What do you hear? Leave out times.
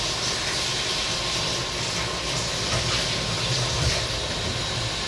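A steady hiss.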